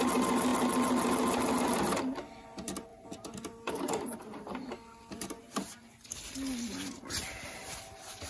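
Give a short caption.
Bernina domestic sewing machine stitching steadily during free-motion ruler quilting.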